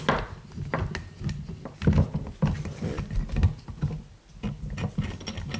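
Irregular metal clicks and knocks of a C-clamp valve spring compressor being turned and loosened on a GY6 cylinder head, the tool shifting against the head.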